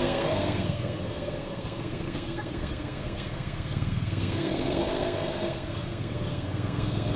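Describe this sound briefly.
Street traffic.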